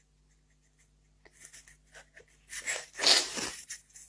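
A crying woman's short sniffly breaths, then one sharp, noisy outburst of breath about three seconds in.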